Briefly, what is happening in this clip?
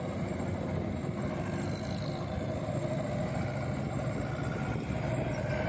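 Mahindra Yuvo 475 tractor's four-cylinder diesel engine running steadily under load while it drives a rotavator through the soil.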